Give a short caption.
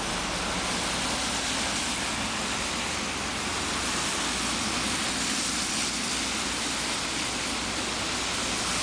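Steady noise of street traffic on a slushy road, tyres hissing and engines running.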